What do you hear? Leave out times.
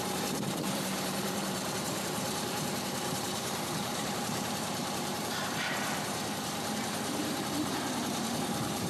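Machinery running with a steady hum.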